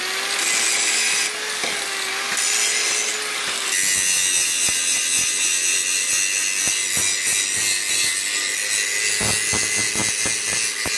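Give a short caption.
Handheld angle grinder grinding a leaf-spring steel knife blade: the hiss of the disc on steel over the motor's whine, which sags in pitch each time the disc is pressed into the work and climbs back when it is eased off.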